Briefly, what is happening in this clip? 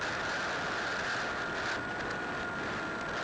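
E-Flite Apprentice RC trainer plane's electric motor and propeller whining, with wind rushing over the onboard microphone.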